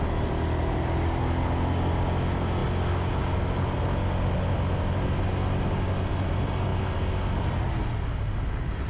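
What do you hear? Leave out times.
Motorbike engine running steadily under way, mixed with wind rushing over the microphone.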